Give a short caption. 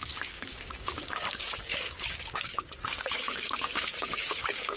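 Raw chicken pieces knocking and clattering as they are tipped from a metal platter into a large metal pot.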